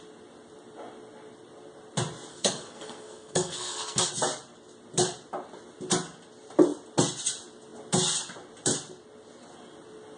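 A kitten pouncing at a laser dot on a wooden door: a run of about fifteen irregular thumps and short scuffs as its paws hit the door and land on the floor, starting about one and a half seconds in and stopping a couple of seconds before the end.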